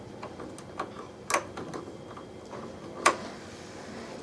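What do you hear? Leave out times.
Scattered light clicks and ticks from a screwdriver turning the wheel-adjustment screw on a Panasonic sliding-door roller unit. There are about a dozen irregular clicks, with a few louder ones at uneven intervals.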